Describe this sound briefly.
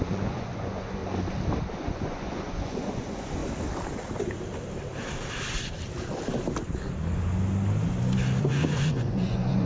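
River water rushing and splashing along the hull of a wooden longboat moving up a shallow stream, with wind noise on the microphone.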